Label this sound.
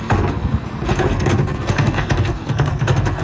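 recycling cart dumping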